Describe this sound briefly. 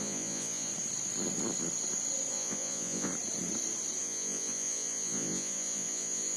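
Crickets trilling steadily, one continuous high-pitched chorus.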